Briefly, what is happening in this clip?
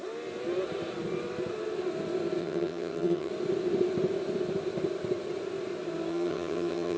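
Engine drone and road rumble heard inside the cab of a moving car, a steady hum whose pitch drifts slightly up and down as it drives at town speed.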